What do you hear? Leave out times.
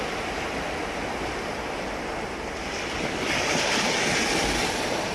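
Small Mediterranean waves breaking and washing onto the beach.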